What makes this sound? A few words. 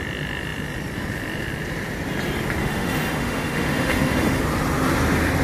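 traffic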